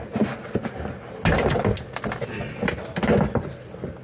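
Plastic push clips being pulled by hand out of a car's plastic wheel-well liner: scattered clicks and plastic scraping, with two louder pops about one and a half seconds in and again near three seconds.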